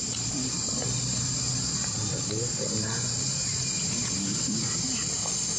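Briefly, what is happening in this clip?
Steady, high-pitched drone of an insect chorus, with a few faint isolated clicks.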